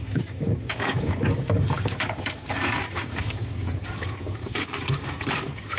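Metal chain weights of a cast net clinking and knocking irregularly on a wooden boat deck as the net is shaken out to free the catch, with a few heavier thumps in the first couple of seconds.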